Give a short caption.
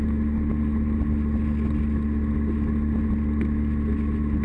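Jet boat's Mercury SportJet 240 jet drive running at a steady pitch as the boat cruises, a constant engine hum with no change in speed.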